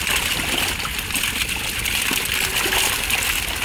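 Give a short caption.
A net crowded with carp (catla, rohu, grass carp) thrashing in shallow pond water: continuous splashing, with many sharp splashes scattered through it.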